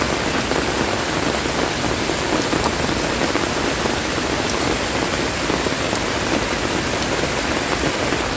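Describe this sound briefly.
Heavy rain pouring steadily, a dense even hiss of drops hitting the ground and surfaces.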